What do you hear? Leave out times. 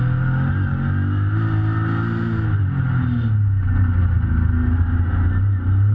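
A race-prepared car's engine, heard from inside the cabin during an autocross run.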